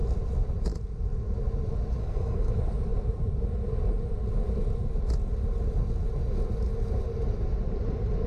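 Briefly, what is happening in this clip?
Steady, loud wind rush on the microphone of a GoPro riding on a road racing bicycle at speed, with a few brief clicks.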